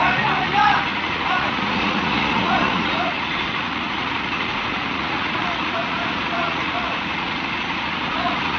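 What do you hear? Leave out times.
Diesel engines of ACE Hydra pick-and-carry cranes running steadily under load as they hoist a transformer off a truck.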